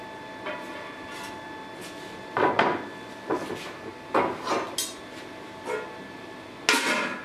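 Irregular metallic clanks and knocks of steel tongs and a hot sword blade being handled on a steel workbench during heat treatment, about six strikes, the loudest roughly three and a half, five and nearly seven seconds in, over the steady hum of the burning forge.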